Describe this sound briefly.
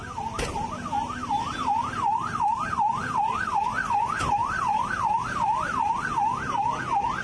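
Ambulance siren in a fast yelp.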